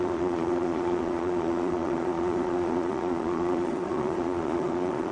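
A stopped yellow electric local train humming steadily at the platform: its onboard equipment holds a constant low tone.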